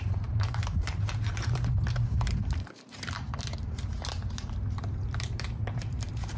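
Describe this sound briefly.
A clear plastic parts bag crinkling and crackling in the hands, with scattered small clicks as small plastic parts are handled inside it.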